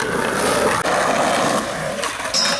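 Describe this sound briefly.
Skateboard wheels rolling on concrete, with knocks and clacks of the board, over several short takes that cut in and out abruptly.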